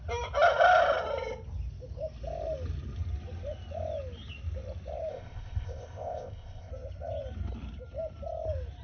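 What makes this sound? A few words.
dove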